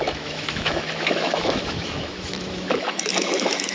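Jumbled rustling and light splashing, then a run of rapid fine clicking from the spinning reel in the last second.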